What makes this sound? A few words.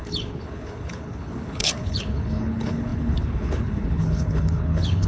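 chewing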